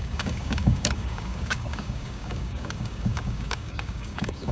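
Metal lock picks clicking and scraping at a doorknob lock as it is being picked, in irregular light clicks over a low rumble.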